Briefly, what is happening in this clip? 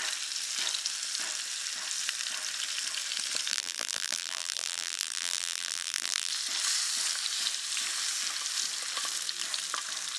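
Pork rib pieces sizzling in hot oil in a small black rectangular pan, with light clicks of chopsticks turning the pieces.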